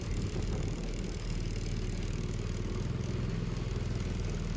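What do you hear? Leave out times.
Mini NASCAR-style go-kart's small gasoline engine running steadily under way.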